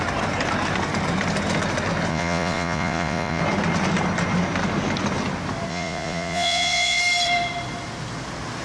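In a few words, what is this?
miniature train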